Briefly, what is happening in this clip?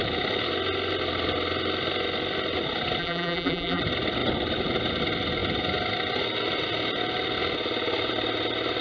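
Motorcycle engine running under way with wind noise, picked up by a mounted action camera and sounding steady and distorted.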